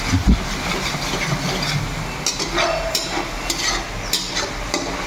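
A spoon stirring paneer and masala in a kadai, scraping and clicking against the metal over a light sizzle, with one knock about half a second in.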